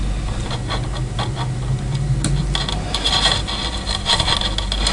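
Wire cutters clicking and scraping as they snip at the strands of a steel bicycle brake cable, with one sharper snap about two and a half seconds in.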